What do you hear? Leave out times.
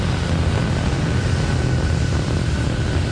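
Terran 1 rocket's nine-engine first stage burning during ascent: a loud, steady, crackling rumble.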